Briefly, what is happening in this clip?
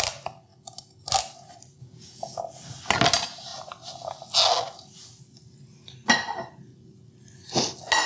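Forged santoku knife rock-chopping celery on a plastic cutting board.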